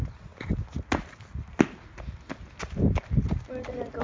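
Footsteps and handling bumps on a handheld camera as the person walks off: irregular knocks and thumps, the sharpest about one and two seconds in.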